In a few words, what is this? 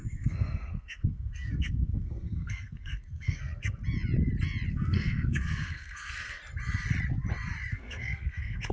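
gull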